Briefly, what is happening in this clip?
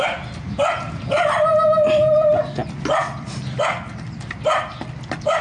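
Young puppy crying.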